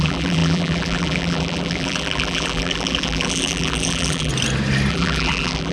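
Water trickling and flowing through a small spillway, with a steady low hum underneath.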